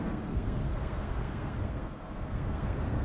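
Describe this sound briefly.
Wind rushing over the camera microphone of a paraglider in flight, a steady noisy rush that swells and eases.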